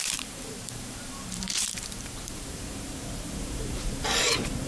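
Three short rasping, scraping noises over a faint low hum: one right at the start, a smaller one just before two seconds in, and the longest about four seconds in.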